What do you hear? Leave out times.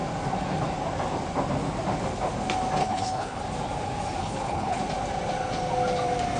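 Inside a C151B electric multiple unit train on the move.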